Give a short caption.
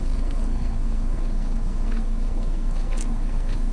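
A person chewing a mouthful of chewy quesadilla, with small wet mouth clicks scattered through it, over a steady low hum in a car cabin.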